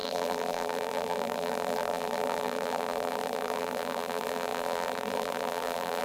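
A steady humming drone of several held tones that does not change.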